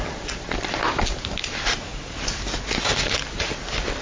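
Pages of a printed paper catalogue being leafed through quickly: a run of short flicks and paper rustles, with a longer rustle a little past halfway.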